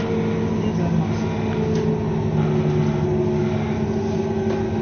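Inside a LiAZ-6274 electric bus moving slowly: the electric drive gives a steady whine made of several tones, one of them sinking slightly in pitch, over continuous road and cabin noise.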